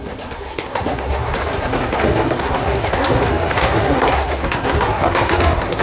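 A flock of domestic pigeons cooing, with many quick wing flaps and clatter as they flutter down and land in a loft pen.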